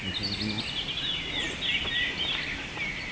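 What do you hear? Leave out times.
A flock of small birds chirping and twittering together, a dense continuous chorus of short high calls.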